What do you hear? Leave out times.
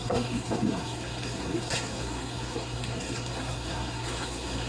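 Sliced sausage frying in oil in a pan, with a steady sizzle. Scattered clicks and scrapes of a utensil stirring it.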